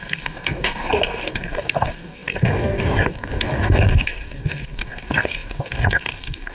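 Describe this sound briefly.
Water sloshing and gurgling close to the camera in irregular low surges, with scattered clicks and a thin steady high tone underneath.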